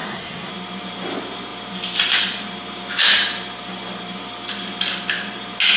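Hard plastic clicks and rattles from a Beyblade launcher and its toothed ripcord being handled, with the spinning top being fitted onto the launcher. There are several sharp clicks, the two loudest about three seconds in and near the end.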